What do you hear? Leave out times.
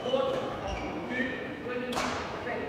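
Badminton rackets striking shuttlecocks, irregular sharp hits echoing around a large sports hall, with a few heavier thuds among them and indistinct voices underneath.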